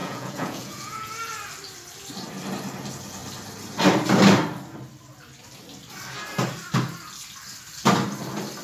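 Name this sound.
sink tap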